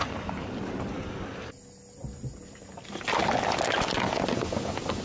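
A car tyre rolling over and squashing a watermelon, with wet crunching at the start. After a cut, about three seconds in, a car tyre crushes bottles of fizzy drink: dense crackling and crunching with spraying, fizzing soda.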